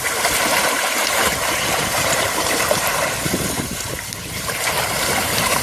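Elephant calves swimming and wallowing in a pond: continuous sloshing and splashing of water churned by their bodies and trunks, with a few small sharp splashes.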